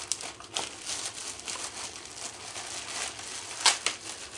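A clear plastic packaging bag crinkling and rustling as it is handled and pulled open, with a few sharper crackles; the loudest comes about four seconds in.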